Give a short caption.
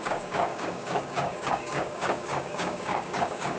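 A motorized treadmill running with a steady hum.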